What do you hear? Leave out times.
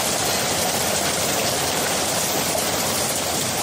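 Steady hiss of rain with a few scattered drop ticks, fading slowly out.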